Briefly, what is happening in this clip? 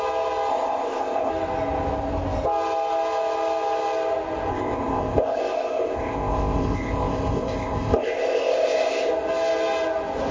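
CSX freight locomotive's air horn sounding a series of long blasts for a grade crossing as the coal train approaches and passes.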